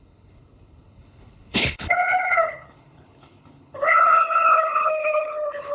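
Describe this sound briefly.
Three drawn-out, wavering yowls from a pet animal.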